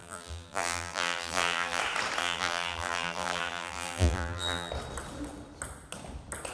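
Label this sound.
table tennis ball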